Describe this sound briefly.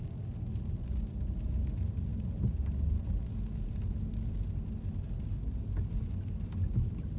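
Car interior noise in the rain.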